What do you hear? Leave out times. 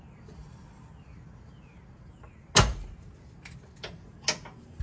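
A hand wrench working the 10 mm flange nuts at the top of a Toyota Tacoma's rear brake lines as they are loosened: irregular sharp metallic clicks and clinks.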